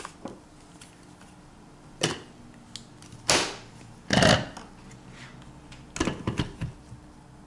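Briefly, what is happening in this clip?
A handful of separate plastic clicks and knocks from a hand blender's chopper attachment, its bowl holding whole hazelnuts and almonds, as the lid is fitted and the motor unit is set on top.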